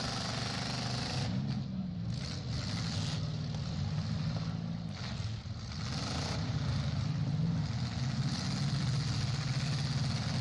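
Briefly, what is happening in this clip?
Engines of several full-size demolition derby cars running and revving, loud and continuous, their pitch rising and falling as the cars move around the arena.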